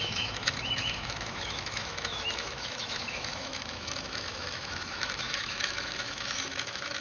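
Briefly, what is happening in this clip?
SM32 garden-railway model locomotive running along its track pulling wagons, with irregular light clicks of wheels on the rails over a faint steady hum.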